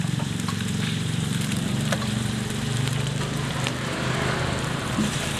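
Garlic and oil sizzling in a hot carbon-steel wok as eggs are dropped in to fry, with a few sharp taps of the metal spatula against the wok. A steady low hum runs underneath.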